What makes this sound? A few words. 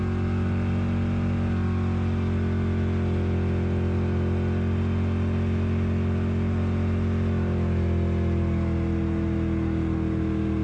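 car burnout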